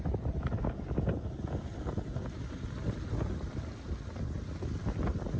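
Wind buffeting the microphone aboard a motorboat under way, over a steady low rumble of the boat and water.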